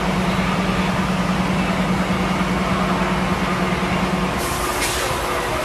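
GE P40 diesel locomotive running with a steady low hum that cuts off about four and a half seconds in, followed by a short hiss of air.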